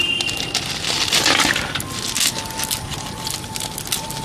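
Wet handling noises of a freshly caught fish: irregular crackles, clicks and rustles as it is handled and put into an aluminium basin of water with other fish, the loudest burst about one and a half seconds in.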